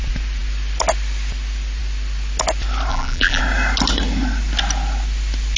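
Computer mouse clicks, each a quick press-and-release pair, about a second in and again near three seconds. They are followed by a scatter of faint, irregular keyboard keystrokes.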